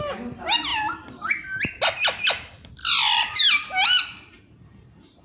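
Ringneck parakeet giving a quick run of sharp, falling squawks and chirps for about four seconds, with the loudest, harshest squawk about two and a half seconds in.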